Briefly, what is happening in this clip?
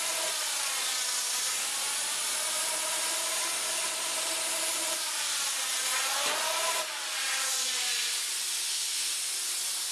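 CNC plasma torch cutting square steel tube, a loud steady hiss that starts abruptly with the arc. Over it, the whine of the machine's drive motors rises and falls in pitch as the tube turns and the torch moves.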